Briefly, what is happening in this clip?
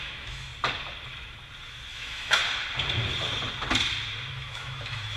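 Ice hockey play: skate blades scraping and carving the ice, broken by sharp cracks and thuds of sticks, puck and boards.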